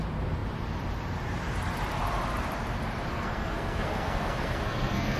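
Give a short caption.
Vehicle engine and tyre-on-road noise heard from inside the cab on a highway.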